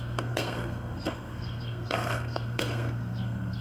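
Plastic lid of a Bunker Kings CTRL paintball hopper being pried open and snapped shut, giving sharp clicks: a close pair about half a second in, then two more around the middle.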